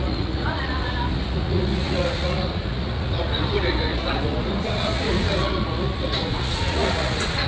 Lüdao Township, Taitung County - In the Street
In the Street